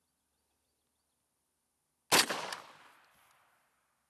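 A single shot from a semi-automatic M1 carbine firing a 110-grain .30 Carbine ball round, a little over two seconds in; the report dies away over about a second and a half.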